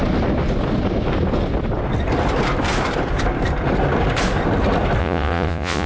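Pickup truck with a Fisher snowplow pushing heavy wet snow: steady engine and rushing rumble of snow and wind on the microphone, with scattered sharp knocks starting about one and a half seconds in.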